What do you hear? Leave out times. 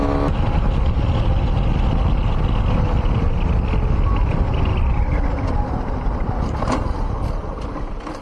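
Suzuki motorcycle engine accelerating hard from a standstill.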